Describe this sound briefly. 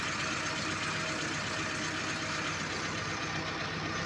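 Farm tractor's diesel engine running steadily as the tractor drives along, heard from the driver's seat.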